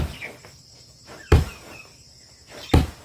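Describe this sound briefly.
Roundhouse kicks (mawashi geri) slapping into a padded striking target roped to a tree trunk.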